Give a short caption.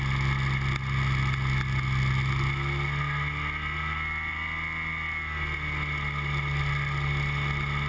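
Flex-wing microlight trike's engine and propeller running in flight.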